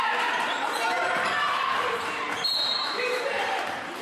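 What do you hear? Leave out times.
A basketball game echoing in a gymnasium: the ball dribbling on the hardwood floor with sneaker squeaks and crowd chatter running throughout.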